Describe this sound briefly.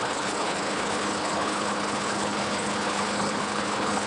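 Walk-behind rotary lawn mower engine running steadily just after starting on the first pull, after sitting all winter with fresh fuel and primer.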